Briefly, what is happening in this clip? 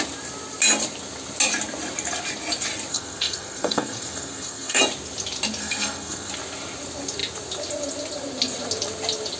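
Battered chicken pakoras sizzling in hot oil in a steel kadai.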